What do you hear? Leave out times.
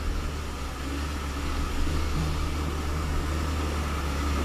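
LiuGong motor grader's diesel engine running under load with a steady low drone and a steady high whine above it.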